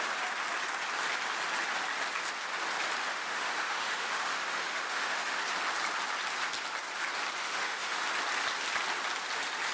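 An audience clapping hard and without a break, as a sustained round of applause used to play a clap-controlled game: the louder the clapping, the higher the on-screen bird flies.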